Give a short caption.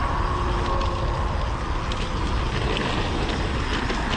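Mountain bike in motion on a dirt trail: steady wind noise on the GoPro microphone over tyre noise, with scattered light clicks and rattles from the bike.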